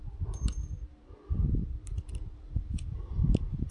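Scattered small metallic clicks and taps as a drill's screwdriver bit is worked through a magnetiser and screws shift against it in the hand, over a low handling rumble.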